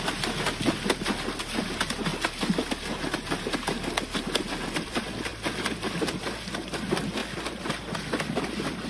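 Water splashing hard and continuously as a dog thrashes in a river, a rapid run of slaps against the surface.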